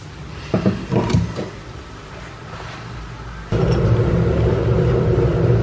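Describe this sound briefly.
A few sharp plastic clicks and knocks as a drone battery charging hub and its adapter are handled.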